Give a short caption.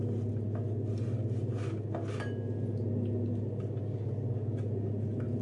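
A steady low electrical or mechanical hum runs throughout. Over it come light scattered clicks and scrapes of a metal box grater knocking against a glass bowl as boiled eggs are grated on its coarse side.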